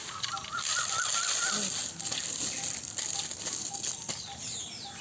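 Wet cement mortar tipped from a metal pan into a brick drain channel, with a rushing scrape about half a second in. Birds call over it: a quick wavering trill, then short repeated chirps.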